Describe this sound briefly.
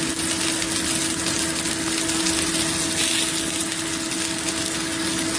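Beef and bell-pepper kebabs sizzling steadily on a ridged grill pan, under a constant hum.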